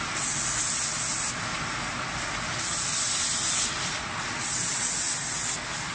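Automatic paint spraying machine's spray guns hissing as they spray cabinet doors, the hiss cutting in and out about every second, over a steady low rumble of the machine.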